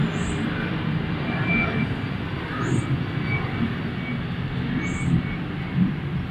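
Steady low outdoor rumble, with three faint, short, high chirps about two and a half seconds apart.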